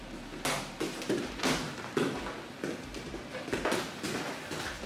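Boxing gloves striking gloves, arms and body during sparring: a run of irregular sharp thuds, several a second at times.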